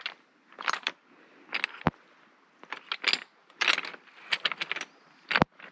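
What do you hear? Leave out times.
Loose beach pebbles crunching and clattering underfoot in irregular steps, with a couple of sharp clicks.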